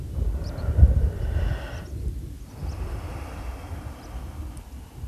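Wind buffeting the microphone on an open hilltop: an uneven low rumble, with two longer gusts of rushing noise about half a second in and again around two and a half seconds in.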